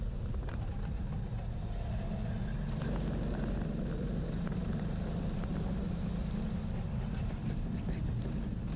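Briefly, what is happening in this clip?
Kart engine running hard at racing speed, heard from a camera mounted on the kart, its note shifting in pitch as the driver brakes and accelerates through corners, with a steady rush of wind and road noise.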